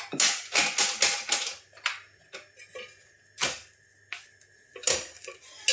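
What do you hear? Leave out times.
Kitchen clatter of plates, pots and cutlery: scattered knocks, clinks and scrapes.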